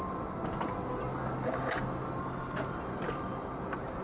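Steady hum inside a Boeing 747-400's passenger cabin, broken by a few short clicks and knocks, the loudest a sharp knock about one and a half seconds in.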